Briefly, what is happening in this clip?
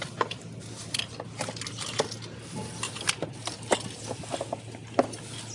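Scattered small clicks, ticks and scrapes of hard plastic as a screwdriver works at the body panels of a kids' electric ride-on toy car, with no steady rhythm.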